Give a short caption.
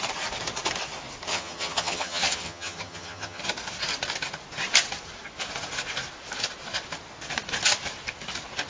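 Palm-frond leaflets rustling and crackling as they are plaited by hand, with scattered sharp clicks as the stiff leaflets are bent and tucked.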